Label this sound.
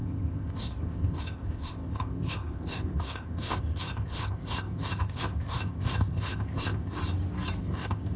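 ratchet wrench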